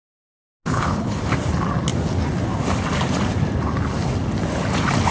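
Wind buffeting the microphone in a storm, a steady low rumbling noise with scattered sharp clicks, starting suddenly about a second in.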